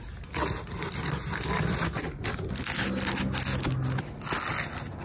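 Scissors cutting along the taped seam of a cardboard shipping box: irregular snips, scraping and tearing of packing tape and cardboard.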